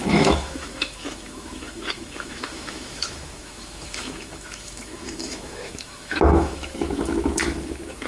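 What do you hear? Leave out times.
Close-up chewing and mouth sounds of a person eating rice, fried egg and stir-fried greens by hand.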